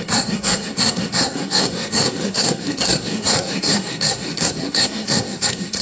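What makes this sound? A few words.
handsaw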